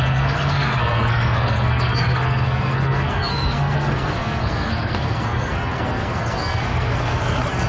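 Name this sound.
traffic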